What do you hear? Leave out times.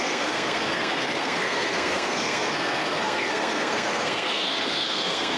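Outdoor ambience.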